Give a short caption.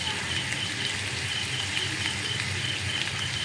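Sugar syrup bubbling and sizzling in an aluminium wok, a steady hiss.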